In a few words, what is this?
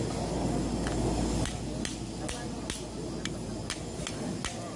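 vehicle engine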